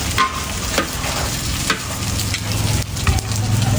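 Steel ladle and spatula scraping and clanking in a large wok as rice noodles are stir-fried, with the oil sizzling under them. A low hum builds near the end.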